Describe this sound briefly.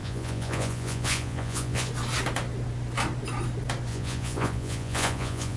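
Cloth shop rag being rubbed and handled on a workbench, giving irregular short scrapes and small clicks, over a steady low hum.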